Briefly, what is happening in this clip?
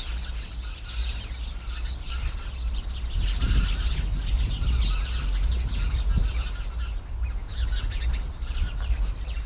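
A flock of small birds hidden in a bush, chirping and twittering together without a break.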